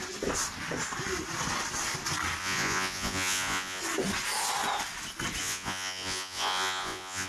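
Handling noise from the phone that is recording: fingers rubbing and knocking on it as it is picked up and moved, heard as irregular scrapes and clicks, the loudest about three seconds in.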